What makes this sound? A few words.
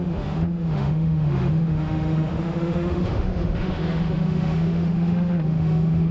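drone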